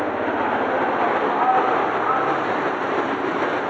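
Busy street-market din: a loud, steady mix of many distant voices and traffic noise, with no single sound standing out.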